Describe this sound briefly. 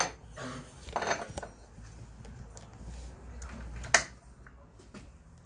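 Metal scooter drivetrain parts clinking and knocking as they are handled and fitted by hand: the CVT drive face and belt going back onto the transmission.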